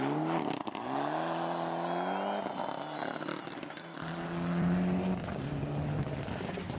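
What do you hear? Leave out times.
Rally car engines revving hard as the cars accelerate out of tight corners. The pitch climbs and drops back again and again through gear changes, with some tyre squeal.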